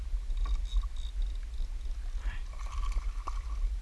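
Wind buffeting a small action-camera microphone, a steady low rumble, with a few faint short high-pitched tones and light clicks above it.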